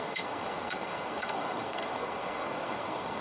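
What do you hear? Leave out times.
A metal spoon clinking against the inside of an open tin can as the soup in it is stirred: a handful of light, irregular clicks over a faint steady hiss.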